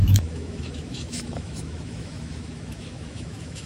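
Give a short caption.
Felt-tip art marker rubbing and tapping on paper as a page is coloured in, in faint scratchy strokes.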